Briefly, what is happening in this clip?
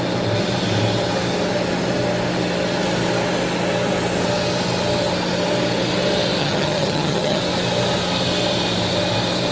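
Drum sander running steadily with a constant low hum while the hub of a wooden airplane propeller is sanded against its drum.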